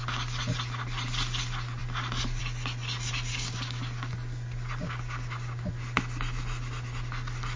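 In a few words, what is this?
graphics tablet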